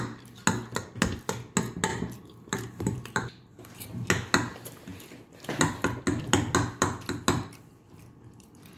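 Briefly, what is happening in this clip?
Close-up eating sounds: a metal fork clinking and scraping in a bowl of macaroni, with chewing, in bursts of many quick clicks separated by short lulls.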